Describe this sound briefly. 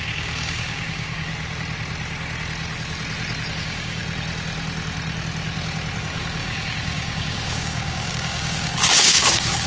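A steady low hum like an engine running, unchanged throughout.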